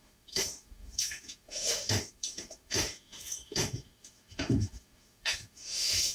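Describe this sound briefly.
Close-miked eating sounds: wet chewing clicks and lip smacks in quick irregular succession as rice and curry are eaten by hand.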